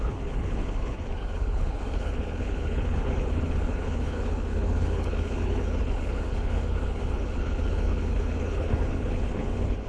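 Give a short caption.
Honda Africa Twin 1100's parallel-twin engine running steadily as the motorcycle rolls along at low speed, with a deep, constant rumble beneath it.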